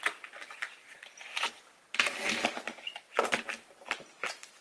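A deck of tarot cards being shuffled and handled by hand: a run of quiet card clicks and rustles, with a longer stretch of shuffling about two seconds in.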